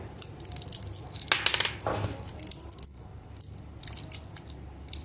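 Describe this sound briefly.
Small clicks, taps and rattles of hard plastic being handled: a toy praying mantis and its black plastic battery box picked up, turned over and set down on a work mat.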